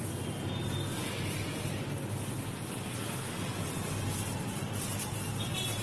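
Raw peanuts poured from a plastic jar onto a large flat iron griddle, pattering and rattling on the metal, with a cluster of sharper clicks near the end. A steady rushing noise runs underneath.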